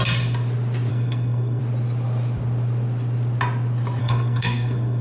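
Stainless steel pot and metal strainer clinking and clanking as they are handled: a few sharp metallic knocks, one near the start and three more late on, the loudest just before the end, over a steady low hum.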